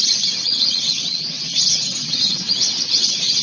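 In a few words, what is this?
insects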